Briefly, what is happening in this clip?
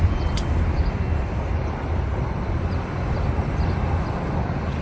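Wind buffeting the microphone: a steady low rumble with a hiss above it.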